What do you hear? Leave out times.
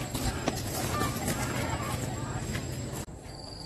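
Chickens clucking, short scattered calls over a low steady hum.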